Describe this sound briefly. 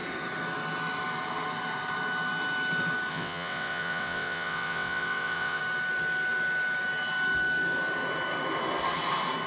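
Tineco A10 cordless stick vacuum's brushless motor running steadily with a high whine, and a few low knocks.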